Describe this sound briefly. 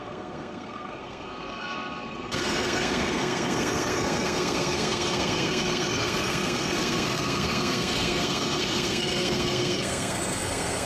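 Jet engines of a taxiing Boeing 757 (Air Force Two) running with a steady rush and whine.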